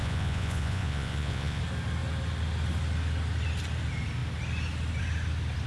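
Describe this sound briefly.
Street traffic: a heavy vehicle's engine running close by with a steady low hum.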